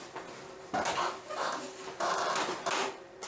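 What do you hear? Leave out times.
Computer mouse clicks.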